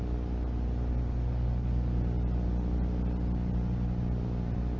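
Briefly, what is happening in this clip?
A steady low droning hum made of several held tones, unchanging throughout.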